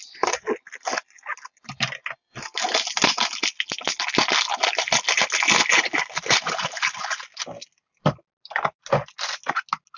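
Plastic card toploaders being handled and sorted, giving scattered clicks and knocks. About two and a half to seven and a half seconds in there is a dense stretch of crinkling and crackling.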